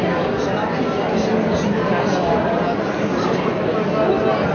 Teatro Manzoni - prima dello spettacolo
crowded indoor teathre
Milan, Italy